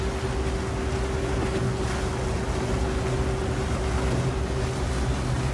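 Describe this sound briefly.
Boat motor running steadily under way over choppy sea, with water and wind noise.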